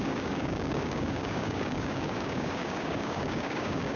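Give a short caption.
Light propeller airplane in cruise, heard from the cabin: a steady engine-and-propeller drone under heavy wind rush from the open door and window.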